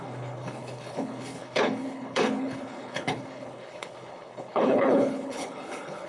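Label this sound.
file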